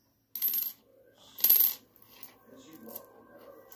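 Loose coins clinking and jingling on a wooden tabletop as a capuchin monkey paws through them: two short jingles about half a second and one and a half seconds in, then quieter sliding and rattling of coins.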